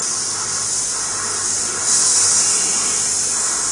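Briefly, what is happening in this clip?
Air hissing out of a radiator's opened bleed valve: trapped air escaping from the radiator.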